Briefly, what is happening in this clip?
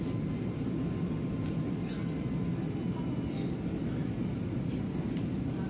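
Steady rush of airliner cabin noise from the engines and airflow during the descent to landing.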